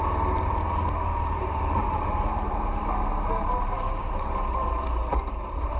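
Motorcycle riding along at road speed: steady engine and wind rumble on the bike-mounted camera, turning more uneven and gusty about five seconds in.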